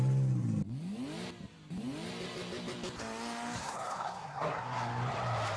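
Car engine revving up and down several times, then held at high revs under a long tyre screech as the wheel spins in a burnout, fading out near the end.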